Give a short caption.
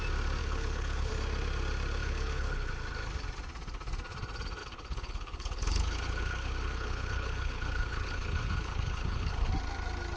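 Mahindra tractor's diesel engine running steadily.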